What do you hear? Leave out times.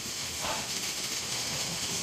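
N scale model trains running on the track: a steady hiss and whir of small wheels and motors.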